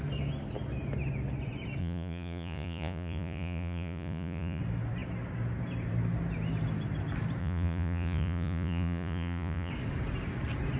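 Birds chirping in short, scattered calls over a steady low hum.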